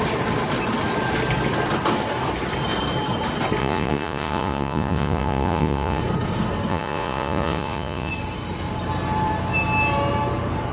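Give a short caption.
Freight cars of a long mixed freight train rolling past close by, steel wheels running on the rails with steady high-pitched wheel squeal.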